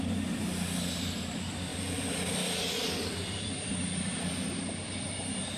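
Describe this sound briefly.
A passenger train running past along the platform close by.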